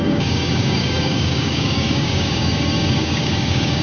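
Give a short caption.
Fendt 720 Vario tractor's six-cylinder diesel running steadily under load while pulling a seed drill through the field.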